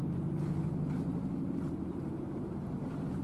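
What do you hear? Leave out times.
A boat engine running with a steady low drone. Its tones drift slowly up and down in pitch, over a fast low pulsing.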